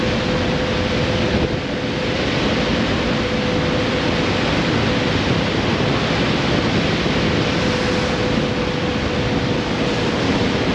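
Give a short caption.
Wind rushing on the microphone, mixed with tyre and road noise from a vehicle driving on asphalt.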